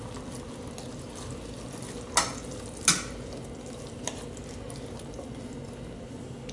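A fork stirring a pasta dish in a metal pot, a soft wet mixing sound with a few sharp clinks of the fork against the pot about two, two and a half and four seconds in, over a steady faint hum.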